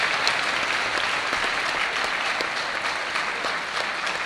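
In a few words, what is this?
audience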